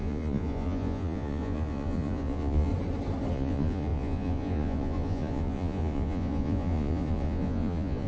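Steady low rumble of room background noise, with a light knock just after the start.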